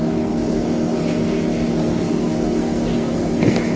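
Steady low background hum made of several fixed tones, with a single short click about three and a half seconds in.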